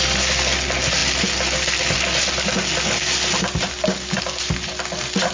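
Egg sizzling in a hot nonstick frying pan as it is stirred and broken up into scrambled egg with a silicone spatula, with short scrapes and taps of the spatula on the pan. The sizzle fades near the end.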